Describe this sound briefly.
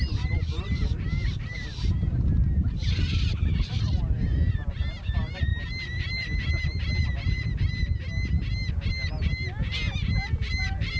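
Gulls calling over and over, often in quick runs of short, laughing calls, over a steady low rumble.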